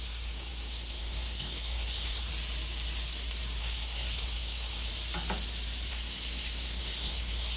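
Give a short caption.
Chopped onion frying in hot oil in a skillet, a steady sizzle, stirred with a spoon that clicks against the pan a few times.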